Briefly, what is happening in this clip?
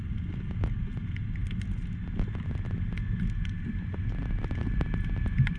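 Underwater sound over a coral reef: a steady low rumble of water around the camera, with scattered crackling clicks throughout.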